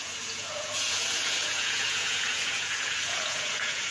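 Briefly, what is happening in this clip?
Marinated chicken pieces sizzling as they are dropped into hot butter and oil in a pan.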